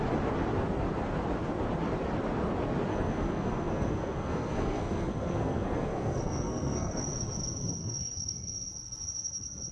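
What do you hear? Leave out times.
Wind rushing over the microphone with road noise from a moving motorcycle.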